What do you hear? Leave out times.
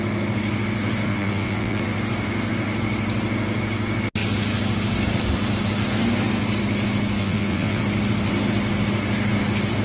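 A steady low mechanical hum.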